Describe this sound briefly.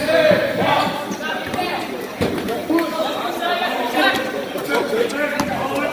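Basketball bouncing on a gym floor as it is dribbled during play, with voices and shouts echoing around the large hall.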